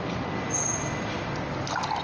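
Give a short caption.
Fresh orange juice being poured from a food-processor bowl into a tall glass, trickling as the glass fills.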